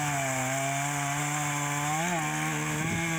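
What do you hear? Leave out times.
Two-stroke chainsaw at full throttle cutting into the trunk of a large conifer, its pitch rising and sagging as the chain bites.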